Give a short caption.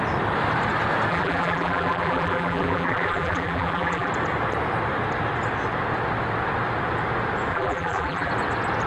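Steady distant city traffic noise heard over the skyline.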